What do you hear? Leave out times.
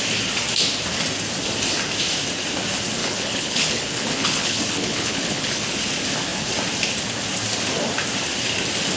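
Marker writing on a whiteboard: a few short taps and a brief faint squeak over a steady, even hiss.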